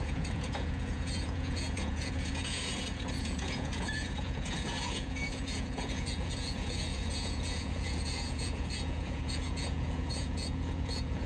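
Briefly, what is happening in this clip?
Motorcycle engine running at low speed over a rough gravel road: a steady low engine hum with a continuous rattling clatter.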